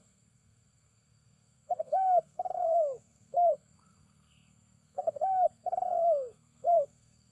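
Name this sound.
spotted dove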